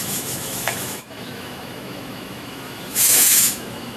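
Cut pieces of dressmaking fabric rustling as they are handled and spread out. A louder swish of cloth comes a little after three seconds in and lasts about half a second.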